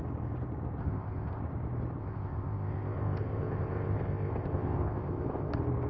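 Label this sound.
snowmobile engine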